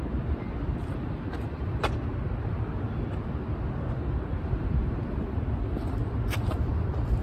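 Steady low outdoor background rumble with a few sharp clicks, the loudest about one and a half seconds in and a couple more late on.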